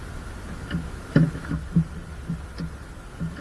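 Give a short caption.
Irregular small clicks, knocks and low thumps of hands and tools handling car parts under the bonnet, over a faint steady high tone.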